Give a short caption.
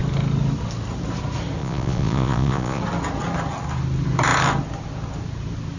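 Longhaired domestic cat purring faintly.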